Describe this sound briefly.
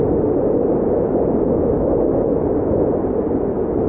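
Steady, rushing noise drone with no tune or pitch, a dark ambient sound-design bed for a film.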